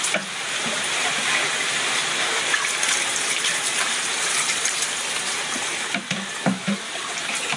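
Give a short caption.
Water splashing during a baby monkey's bath.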